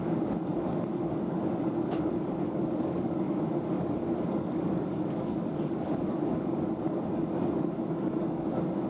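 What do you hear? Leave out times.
Steady cabin noise inside a Boeing 737-800 in flight: the drone of its jet engines and the rush of air past the fuselage, with a steady low hum running under it and a few faint ticks.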